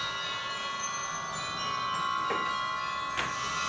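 A steady, high electrical whine with a buzzing edge, made of many fixed tones, with two faint clicks about a second apart in the second half.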